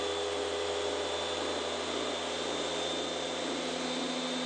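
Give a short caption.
Dynabrade DB8 forced-rotation (gear-driven) orbital polisher running on a paint panel with a microfiber pad.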